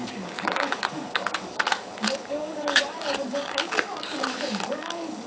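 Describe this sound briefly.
A baby's soft, wavering babbling and humming while he handles and chews a paper postcard. The card's paper crackles in many sharp little clicks.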